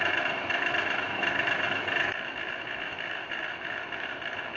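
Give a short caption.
Bench drill press motor running with a steady whine while a small twist drill bores into a metal block.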